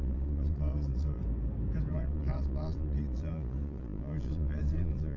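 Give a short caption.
Car driving, heard from inside the cabin: a steady low rumble of engine and road noise.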